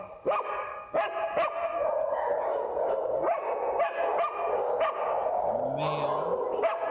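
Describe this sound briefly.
Many shelter dogs barking at once in the kennels, a dense, loud, continuous din of overlapping barks.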